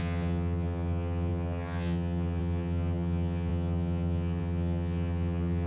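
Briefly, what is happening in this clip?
Vespa GTS scooter's single-cylinder four-stroke engine idling steadily through a VRX stainless and carbon exhaust with its dB killer removed, giving a louder, deep, even pulsing exhaust note.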